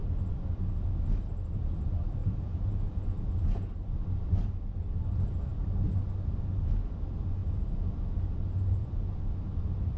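Steady low rumble on the flight deck of an Airbus A380 taxiing at low speed, with a few faint clicks scattered through it.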